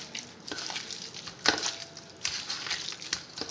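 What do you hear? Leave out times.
A hand squishes and turns raw chicken pieces in a wet curd-and-spice marinade inside a stainless steel bowl. The mixing is irregular, with a few sharper knocks of the meat against the bowl.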